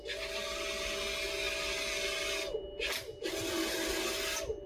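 Heng Long Merkava Mk IV RC tank's sound unit playing a turbine engine sound through its small built-in speaker, a steady hissing whine over two low hums. The turret traverse motor whirs as the turret turns. The hiss briefly cuts out about four times, with short pitch glides.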